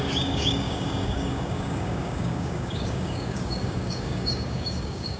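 Outdoor ambience: a steady rushing noise with small birds chirping in quick, falling notes, joined in the second half by a thin, high, steady tone. It all fades out at the end.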